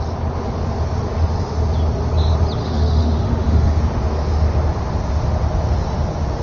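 Steady low rumble of outdoor ambience, with a short run of quick high chirps or ticks about two and a half seconds in.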